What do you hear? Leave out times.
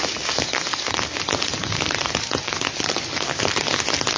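Steady rain falling on plants, walls and wet ground, a dense stream of individual drop hits close by.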